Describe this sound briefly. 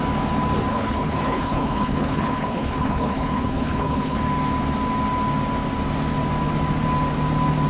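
Lamborghini Huracán LP610-4's 5.2-litre V10 idling steadily as the car creeps forward at walking pace. A steady high-pitched whine runs alongside it.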